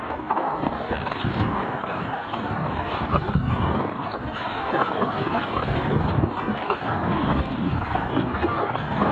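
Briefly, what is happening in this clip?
Gale-force wind buffeting the microphone in gusts, over the rush and splash of rough sea water around a sea kayak.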